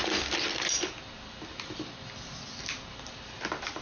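Small decorative pebbles clicking and rattling against each other as they are handled, busiest in about the first second, then a few scattered light clicks.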